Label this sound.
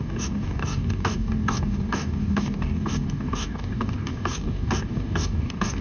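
grooming brush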